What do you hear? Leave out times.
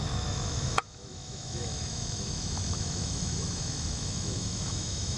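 Pond-side ambience: a steady high drone of insects with frog calls, over low wind rumble on the microphone.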